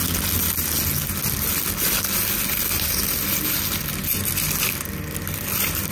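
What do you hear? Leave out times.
Calamansi limes being squeezed by hand over fish, soft crushing and squishing handling noises with scattered small clicks over a steady hiss.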